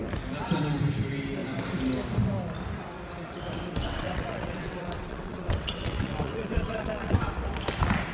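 Futsal ball kicked and struck on a sports-hall floor, a few sharp thuds in the second half, among players' shouts and voices echoing around the hall.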